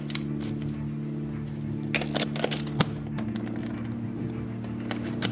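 Scattered sharp clicks and taps over a steady low hum.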